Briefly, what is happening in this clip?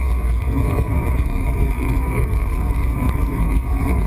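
Wind buffeting the microphone of a camera mounted on a moving road bike, with tyre and road noise: a steady, unbroken low rumble.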